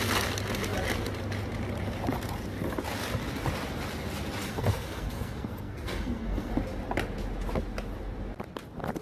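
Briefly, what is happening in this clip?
Supermarket checkout noise: a low steady hum under background chatter, with scattered sharp knocks and clicks from the checkout and trolley.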